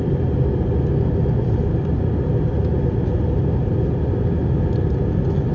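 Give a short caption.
Airbus A319's twin jet engines running at climb power just after takeoff, heard inside the cabin as a loud, steady rumble of engine and airflow noise.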